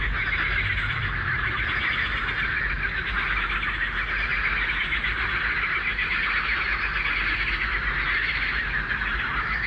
Moeras van Wiels, Luttrebruglaan, Vorst, Belgium - Frog chorus at night
Woodland park with some beautiful and very tall beech trees.